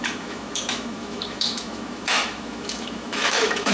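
A rubber balloon stretched over a cell phone, handled in the fingers as air bubbles are worked out of it: scattered short rubbing and clicking noises, with louder sharp ones a little past two seconds in and just before the end.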